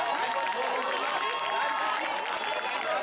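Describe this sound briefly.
Crowd of rugby spectators talking and shouting over one another.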